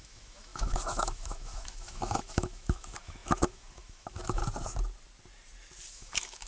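Rustling and bumping of handling noise close to the microphone, in several irregular bursts with sharp clicks, loudest about a second in.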